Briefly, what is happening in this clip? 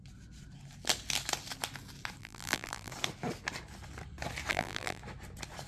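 A paper pack wrapper being torn open and crinkled by hand.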